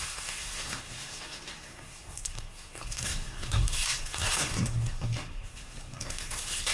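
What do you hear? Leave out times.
Trading-card pack wrappers crinkling and tearing open, with cards being slid and shuffled in the hands.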